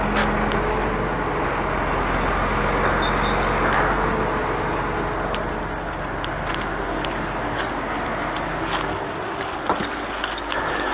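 Diesel engine of a Scania truck running steadily to drive its Palfinger loader crane's hydraulics during a lift, its hum strongest in the first few seconds and easing after. A few sharp clicks and knocks near the end.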